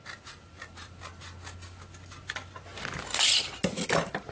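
Scissors snipping through thin brass shim stock in quick small cuts, about four a second. About three seconds in come a louder rustle of the brass sheet being handled and two sharp metallic clicks.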